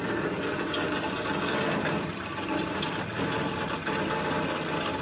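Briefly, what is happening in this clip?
Kalamazoo H9AD horizontal metal-cutting band saw running, its blade sawing steadily through a thick piece of metal: an even rasping noise with a faint steady motor tone under it.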